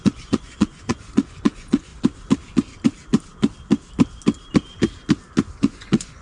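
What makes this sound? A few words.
tool strikes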